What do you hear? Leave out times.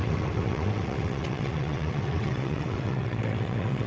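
Truck engine running under way.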